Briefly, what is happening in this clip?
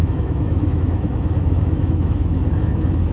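Steady low vehicle rumble.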